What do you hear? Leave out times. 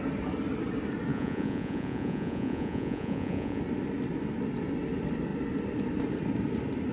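Steady roadside street noise with traffic running.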